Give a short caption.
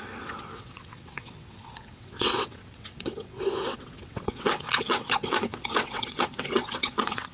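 A person chewing food close to the microphone. It starts quietly with a few short rushes of noise.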